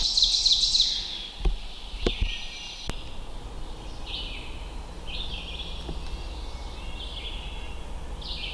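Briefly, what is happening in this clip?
Dawn bird chorus: several songbirds singing short chirping phrases over and over.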